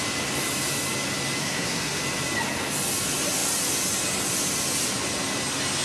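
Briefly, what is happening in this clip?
Steady factory machinery noise: a continuous mechanical din with several held whining tones.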